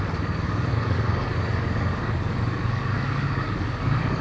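ATV engine running low and steady, its pitch lifting a little near the end.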